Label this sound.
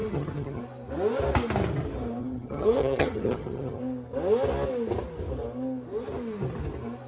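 engine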